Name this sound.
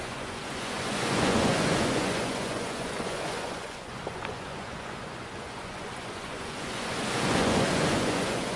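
sea waves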